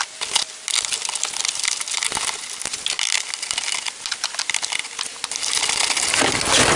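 Small quick clicks and rustling of hands working the plastic clips, connector and hose clamp on an engine's air intake duct to free a mass airflow sensor. The handling gets louder and busier about six seconds in.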